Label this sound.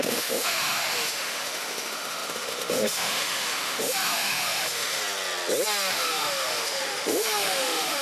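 dirt bike engine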